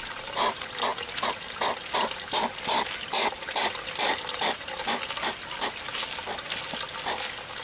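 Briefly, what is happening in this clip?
European hedgehog huffing during courtship.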